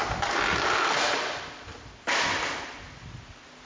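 Crinkling and rustling of a plastic toy package being handled, then a sudden sharp crackle of plastic a little over two seconds in that dies away.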